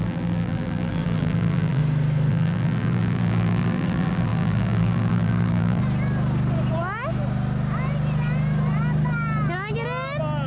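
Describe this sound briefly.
Riding lawn tractor's small engine running steadily while it tows a cart.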